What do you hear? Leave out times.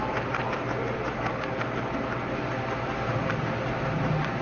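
A felting needle stabbing again and again through wool fibres into a foam pad, heard as a string of faint, irregular short ticks. A steady hum runs underneath.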